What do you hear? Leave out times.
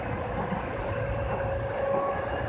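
Kintetsu 6020 series electric train running, heard from inside the front cab: a steady rumble of wheels on rail.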